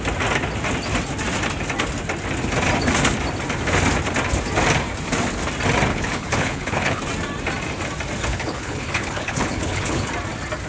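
Inside an MSRTC bus driving over a rough, potholed road: the body and fittings rattle and knock, with a steady rumble of engine and road noise underneath.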